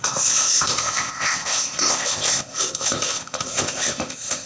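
A pot of spiced fish broth for pindang at the boil, with many irregular metallic clicks and clinks against the pot.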